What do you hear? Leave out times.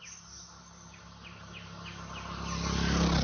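A vehicle passing on the road.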